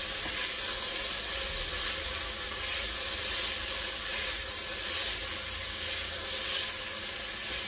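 Onion, celery and bell peppers sautéing in olive oil, a steady sizzle, with the light scrape of a spatula stirring them around the pot.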